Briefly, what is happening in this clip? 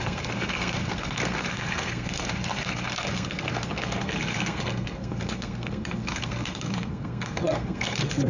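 Plastic bag of shredded cheddar cheese crinkling as it is shaken out, with a steady stream of small light ticks from the shreds landing on the casserole. A low steady hum runs underneath.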